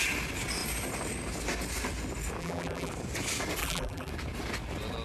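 Passenger train running along the track, heard from a coach window: a steady loud rumble with a few wheel clacks over rail joints.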